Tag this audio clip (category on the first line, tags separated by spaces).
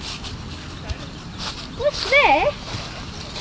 Soundscapes > Nature
artistic-intervention field-recording raspberry-pi